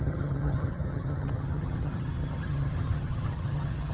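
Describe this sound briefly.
Freight cars of a manifest train rolling past: a steady rumble with the rhythmic clickety-clack of steel wheels over the rail joints.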